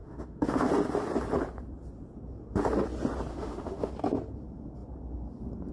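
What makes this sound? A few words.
snow shovel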